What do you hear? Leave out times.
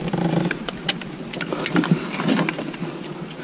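Irregular clicks, taps and knocks of hands and gear on a plastic kayak deck while a fish is unhooked and measured.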